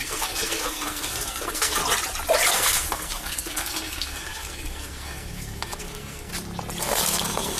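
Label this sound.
pouring water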